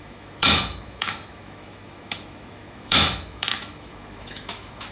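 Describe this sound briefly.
Hand hammer blows on a wooden-handled blacksmith's top tool held against hot steel on the anvil, each strike ringing sharply.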